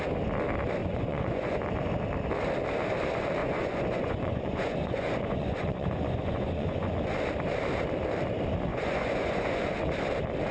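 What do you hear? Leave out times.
Onboard sound of a Skywalker 1900 RC plane in flight: its electric motor and propeller run steadily under a loud rush of wind over the camera's microphone.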